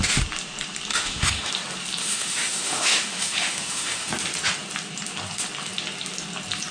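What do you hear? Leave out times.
Two eggs frying in a pan.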